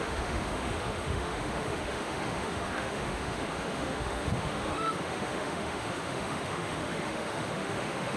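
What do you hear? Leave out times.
River rapids rushing steadily over and between boulders: the Río Pacora pouring through a small rocky chute in a continuous, even flow of white water.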